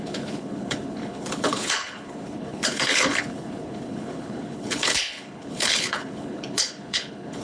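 Kitchen knife dicing an onion on a plastic cutting board: a handful of sharp, uneven taps of the blade on the board, with short scraping and slicing bursts between them.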